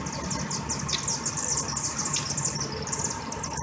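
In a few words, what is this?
chirping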